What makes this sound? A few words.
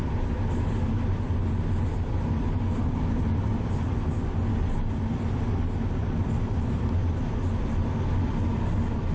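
car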